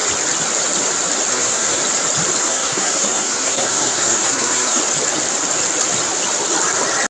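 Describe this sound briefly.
River water rushing over rocks in shallow rapids, a steady rush of white water.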